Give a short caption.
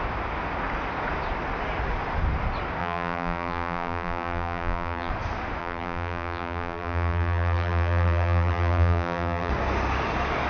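City street traffic: cars and heavy vehicles passing.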